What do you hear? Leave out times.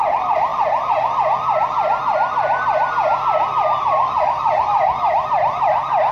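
Two emergency vehicle sirens sounding together without a break. One is a rapid warbling yelp.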